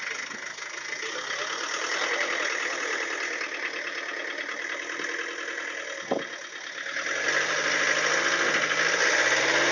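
A 4x4's engine running under load as the vehicle pulls on a rope-and-pole scout structure, with a single sharp knock about six seconds in. The engine grows louder with a rising note from about seven seconds in, then drops away just before the end.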